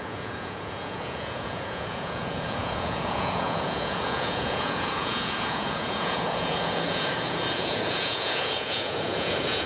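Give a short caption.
Boeing 767-300ER twin-jet airliner on landing approach, flying low overhead: a loud jet engine rush with steady whining tones.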